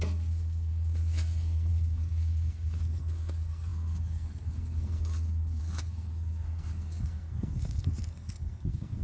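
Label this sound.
plastic bag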